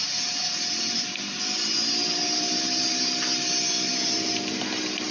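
Steady whirring hum of a running machine, with a thin high tone in it that stops about four and a half seconds in. A few light metallic clicks near the end as a wrench is set on the clutch bolts.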